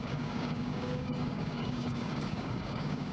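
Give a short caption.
Steady engine and tyre noise of a car driving on the open road, heard from inside the cabin.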